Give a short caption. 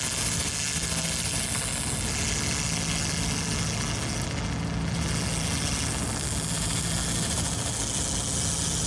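Handheld laser cleaner ablating rust off a steel wheel rim.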